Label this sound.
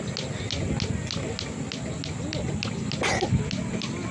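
clicking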